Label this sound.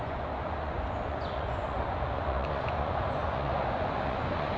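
traffic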